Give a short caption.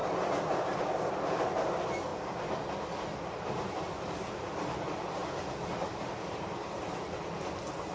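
Running noise inside the passenger car of the former Seibu Red Arrow limited express, heard as a steady rumble of wheels on rail with light clickety-clack.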